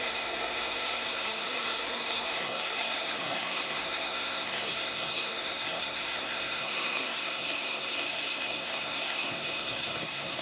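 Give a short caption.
Align T-Rex 600 ESP electric RC helicopter spooling up.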